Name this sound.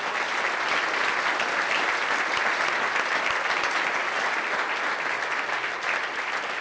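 applause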